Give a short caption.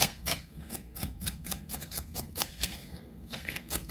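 Quick strokes of a nail dust brush sweeping filing dust off a gel nail.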